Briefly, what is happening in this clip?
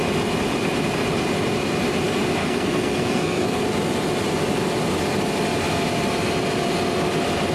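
Steady, unbroken machine hum with a constant high whine over it.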